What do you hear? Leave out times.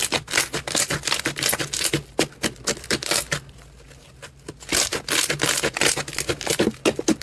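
Slime being squeezed and kneaded by hand, giving rapid bursts of sticky clicking and popping crackles, broken by several short silent gaps.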